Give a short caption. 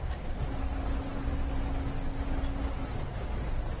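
Seibu 8500 series 'Leo Liner' automated guideway train running on its rubber tyres along the concrete guideway, heard from inside the car: a steady low rumble with a few faint clicks.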